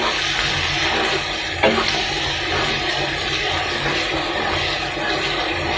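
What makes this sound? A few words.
sizzling food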